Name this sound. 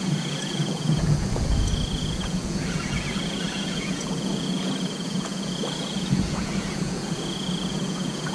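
insect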